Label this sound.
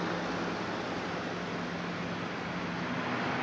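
train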